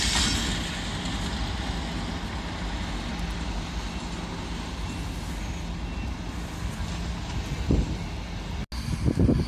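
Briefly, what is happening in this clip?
Colas Rail Freight diesel locomotive passing.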